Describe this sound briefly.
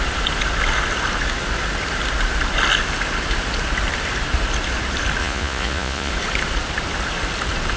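Kayak paddling on a flowing creek: a steady rush of moving water with scattered small splashes and drips from the paddle blades, over a low, steady rumble.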